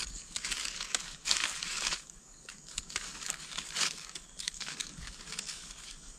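Dry leaf litter rustling and crinkling in short irregular bursts as gloved hands dig through it with a knife to pick small wild mushrooms, with a quieter pause about two and a half seconds in.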